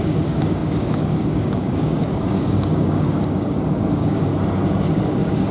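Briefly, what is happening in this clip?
A KAI CC206 GE diesel-electric locomotive hauling tank wagons runs in on the next track and draws alongside. Its engine drone and running noise grow steadily louder as it comes close.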